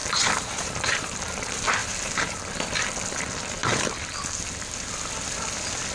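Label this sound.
stir-frying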